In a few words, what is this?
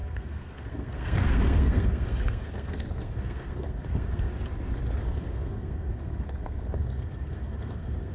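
rain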